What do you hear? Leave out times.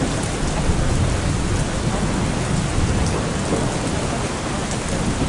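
Thunderstorm.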